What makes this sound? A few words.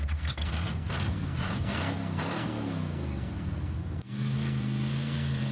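car engine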